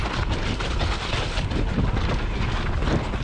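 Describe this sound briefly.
Wind buffeting the camera microphone and mountain bike tyres rumbling over a rough dirt trail, with frequent knocks and rattles from the bike.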